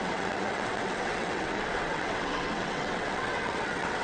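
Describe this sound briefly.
Steady, even noise of diesel trains running at the station platforms, with a faint low hum underneath.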